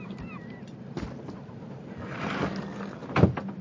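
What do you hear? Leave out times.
Steady low hum of a boat engine.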